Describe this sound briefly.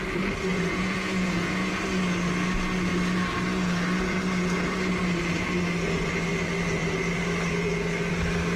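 Countertop blender running steadily, blending a kale and mango smoothie.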